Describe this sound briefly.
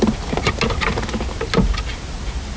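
Irregular light clicks, taps and knocks of fishing tackle being handled at a bucket on a boat's deck.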